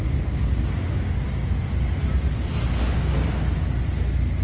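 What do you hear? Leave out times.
Engines of show cars rumbling low and steady as they drive slowly past one after another: a black late-1950s Ford Thunderbird.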